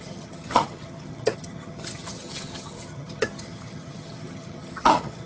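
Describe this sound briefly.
Metal palette knife and scraper working cream cheese frosting on a cake, with soft smearing and about six sharp metal clinks.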